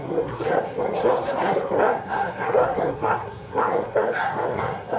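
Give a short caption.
Many shelter dogs barking and yipping continuously, the barks overlapping into a constant din, over a steady low hum.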